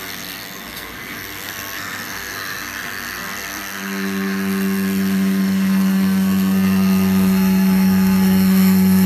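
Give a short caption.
Cartridge tattoo machine with a 5RL needle, set at about 7 volts, buzzing steadily while lining on oiled practice skin.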